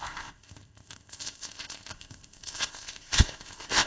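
Foil wrapper of a trading-card pack crinkling as it is handled and torn open, with one sharp snap a little past three seconds in.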